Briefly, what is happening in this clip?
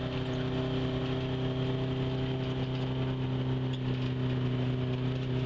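Engine of a crawler-mounted trenching machine running steadily while it digs.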